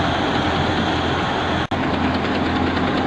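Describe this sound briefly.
Belt-driven threshing machine running steadily under an engine's drone as mustard plants are fed into it to separate the seed.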